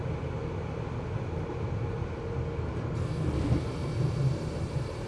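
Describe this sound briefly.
Mainz GT6M low-floor tram running, its sound muffled.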